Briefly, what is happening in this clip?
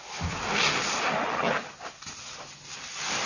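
Soapy sponges squeezed by gloved hands.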